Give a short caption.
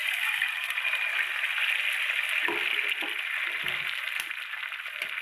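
A spoon clinks and scrapes in a frying pan with a little oil, with a few sharp taps.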